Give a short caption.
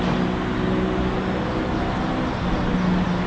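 Steady hum of city road traffic.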